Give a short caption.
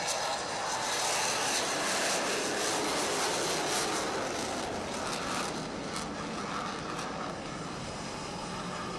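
F/A-18 Hornet and Super Hornet fighter jets taking off in afterburner one after another: a loud, continuous jet roar that swells and changes character several times as successive jets go by.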